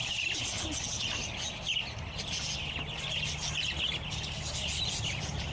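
A flock of budgerigars chattering, with many quick overlapping chirps and warbles, over a low steady hum.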